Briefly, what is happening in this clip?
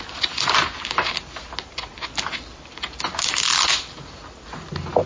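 Scissors cutting at the plastic safety seal on a jar of body soufflé: a few scattered snips and clicks.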